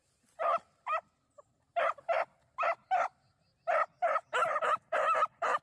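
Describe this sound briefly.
Beagle pups baying on a rabbit's scent: short, high yips and barks in quick clusters.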